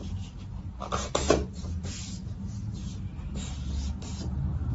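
A sheet of paper or card being folded and creased by hand: faint rustles and short crackles, the sharpest about a second in.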